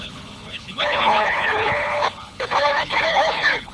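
A voice over a two-way radio in two bursts of about a second each, part of the winch-launch exchange confirming the 90 kg pre-tension asked for before a paraglider tow launch.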